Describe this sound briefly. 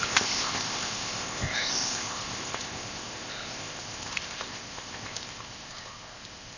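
Scattered drips and light patter of rainwater falling from a wet gazebo and tarp, over a steady high-pitched whine, fading out gradually.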